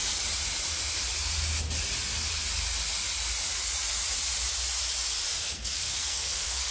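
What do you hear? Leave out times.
Compressed-air gravity-feed spray gun spraying clear coat onto a car panel: a steady hiss of air and atomised paint.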